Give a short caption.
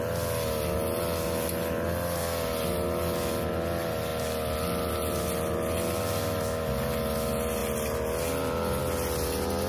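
A 42cc backpack brush cutter's engine running steadily at high speed while its blade cuts through tall grass, its pitch wavering slightly as the load changes.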